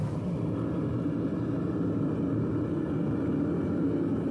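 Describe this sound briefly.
Propane-fired Devil Forge furnace burner running with a steady rumble.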